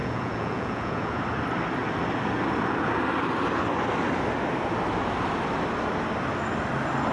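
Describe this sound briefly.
Road traffic.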